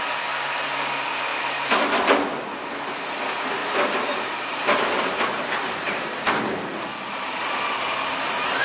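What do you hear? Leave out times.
Front-loader garbage truck emptying a dumpster.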